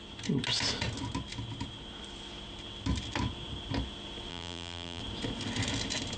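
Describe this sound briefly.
Handling noise from a circuit board and test probes being moved.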